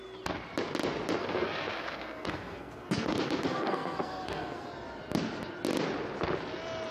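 Fireworks display: a rapid series of sharp shell bursts and bangs over a steady crackling hiss, the loudest bang about three seconds in, with a few long, slowly falling whistles between them.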